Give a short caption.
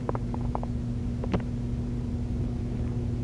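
Steady low mechanical hum, like an idling engine or machinery, with a few small clicks and ticks scattered through it.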